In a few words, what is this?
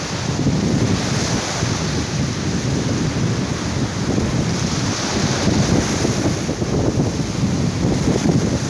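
surf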